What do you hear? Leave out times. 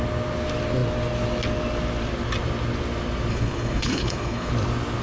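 Steady low mechanical hum throughout, with scattered clicks and rattles of wires and plastic connectors being pulled apart inside an open air-conditioner unit.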